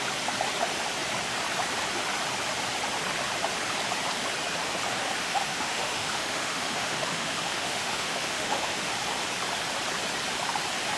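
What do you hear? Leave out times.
A steady, even rushing noise with a few faint ticks scattered through it.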